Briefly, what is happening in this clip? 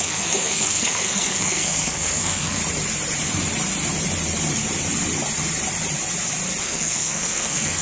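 Steady rush of flowing water in a shallow, tiled fish tank.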